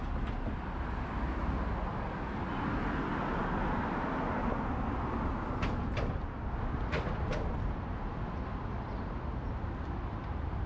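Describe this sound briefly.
Roadside traffic noise.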